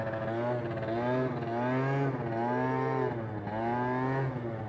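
Sachs Speedjet RS 50cc two-stroke scooter engine under way, heard through a helmet microphone. Its note rises and falls several times as the throttle is opened and eased.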